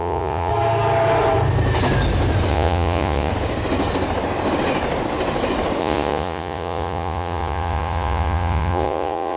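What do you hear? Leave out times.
Diesel locomotive horns blowing as trains pass at speed.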